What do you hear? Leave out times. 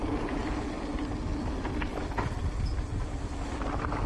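Rolling rumble and wind noise of a ride down a downhill trail, with a steady low hum and scattered rattles and knocks.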